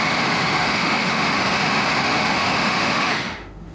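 Small push-top electric food chopper running steadily with a motor whine as it blends coconut yogurt with salt and vinegar. The motor cuts out near the end for about half a second, then starts again.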